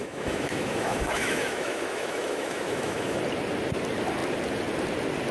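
Steady hiss of rain falling on a flowing river. Three sharp clicks in the first second and a half come from a baitcasting reel being handled, and there is one soft low thump near four seconds.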